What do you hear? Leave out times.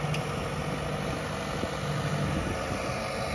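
Massey Ferguson 6S.155 tractor's diesel engine running under load as it pulls a reversible plough past, its note loud and steady.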